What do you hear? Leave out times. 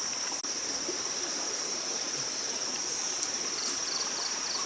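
Insects buzzing in a steady high-pitched drone, with a few sharp clicks scattered through.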